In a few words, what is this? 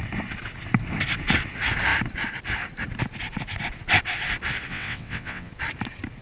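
breathing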